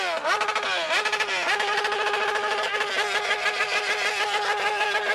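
Motorcycle engine revved in quick blips, its pitch jumping up and falling back several times, then held at a steady high speed before cutting off abruptly.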